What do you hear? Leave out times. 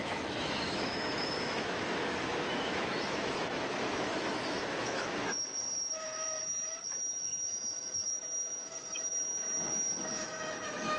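NSW 44 class Alco diesel-electric locomotive running as it moves through the yard.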